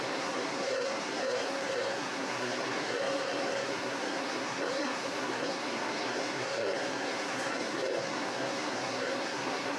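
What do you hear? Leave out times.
Steady mechanical hum of refrigerated glass-door drink coolers, their fans and compressor running with a constant tone. There are a couple of faint ticks.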